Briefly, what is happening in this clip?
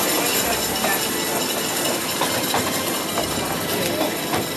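A train running, heard from inside the carriage: a steady running noise with scattered clicks and knocks from the wheels and coach.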